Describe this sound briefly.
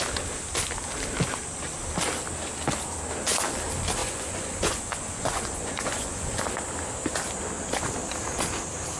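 Footsteps of a person walking at a steady pace up a dirt trail strewn with dry fallen leaves.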